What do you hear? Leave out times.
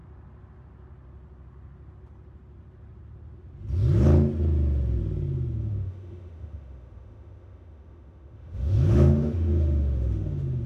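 2017 Chevrolet Silverado's 5.3-litre V8 through the stock exhaust with a 4-inch tip. It runs at low speed as the truck moves into place, idles.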